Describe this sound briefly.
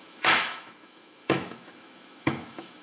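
A lump of clay being tapped down on a wooden tabletop to flatten its sides into a cube.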